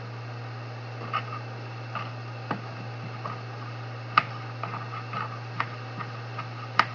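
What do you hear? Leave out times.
Kitchen knife dicing an onion on a cutting board.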